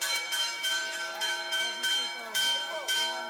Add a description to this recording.
Chuva de cavacas e sinos nas Festas de S. Gonçalinho